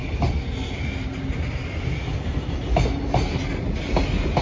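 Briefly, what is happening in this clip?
Container freight train hauled by a JR Freight EF210 electric locomotive rolling slowly past.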